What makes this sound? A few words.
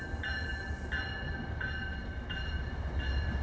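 train bell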